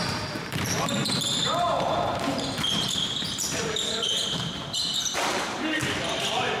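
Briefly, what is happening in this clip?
A basketball bouncing on a hardwood gym floor during play, among players' voices calling out, with the echo of a large hall.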